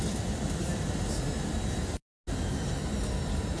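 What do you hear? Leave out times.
Jet airliner cabin noise on landing, heard through the window seat.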